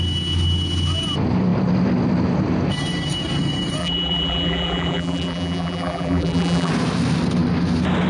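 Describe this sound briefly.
Steady drone of a transport plane's propeller engines, its tone shifting abruptly from shot to shot.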